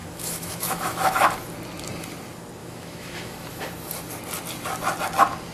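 Knife sawing through a seared cowboy steak (bone-in ribeye) onto a plastic cutting board: two bouts of short back-and-forth rasping strokes, one near the start and one about three and a half seconds in.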